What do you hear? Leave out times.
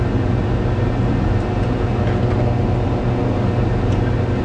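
A steady low mechanical hum, with a few light clicks and knocks from hardware being handled as a monitor and its mounting plate are fitted.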